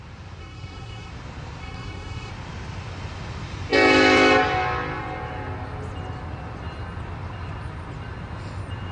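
Norfolk Southern diesel freight locomotives pulling out of a siding, their engine rumble growing steadily louder. About four seconds in, the locomotive horn gives one short, loud blast.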